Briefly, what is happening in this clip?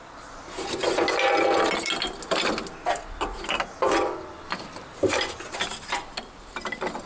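Kindling sticks and split logs being laid into the hearth of a wood-fired oven: irregular wooden clatters and knocks, with several louder bouts as pieces are set down.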